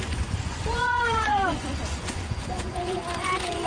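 A young child's drawn-out, high-pitched call about a second in, its pitch sliding slightly down. A second, lower and steadier call is held near the end, over a low car-engine rumble.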